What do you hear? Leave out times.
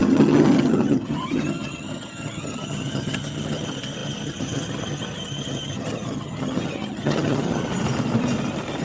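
Electric drive motors of a Kid Trax 12V ride-on zero-turn mower whining as it drives, the whine rising in pitch each time it pulls away and breaking off between runs, over the rumble of its plastic wheels on wet pavement.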